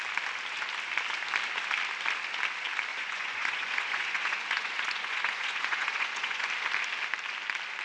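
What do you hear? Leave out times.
Large theatre audience applauding.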